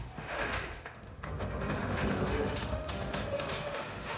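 Hydraulic floor jack letting the front of a pickup truck down onto its tire and being pulled out from under it, with metal clicks and rattles, loudest in the second half.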